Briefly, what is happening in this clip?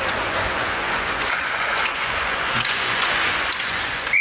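Ice hockey game sound in an arena: skates scraping and sticks and puck clacking, with scattered sharp knocks.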